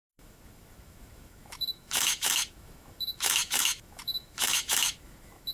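A topwater stickbait being worked across the surface in double twitches of the rod. Four pairs of short, sharp splashy pops come about once a second.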